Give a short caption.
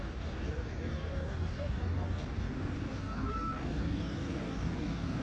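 A tractor engine running steadily, a low rumble at an even level, with people's voices faint in the background.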